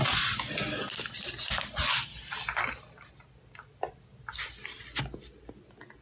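Close rustling and clicking handling noises that fade out after about three seconds, followed by a few faint clicks.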